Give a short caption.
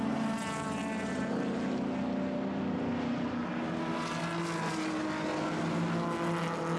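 Historic race cars passing in a close stream through a corner, their engines running hard at high revs. Several engine notes overlap, and the pitch rises and falls as each car goes by.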